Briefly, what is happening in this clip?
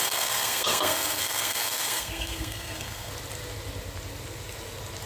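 Chopped onions frying in mustard oil in a kadhai, sizzling, with a spatula scraping and clicking against the pan a few times.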